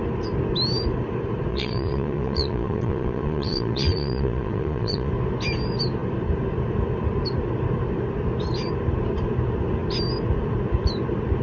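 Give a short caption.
Killdeer chicks peeping.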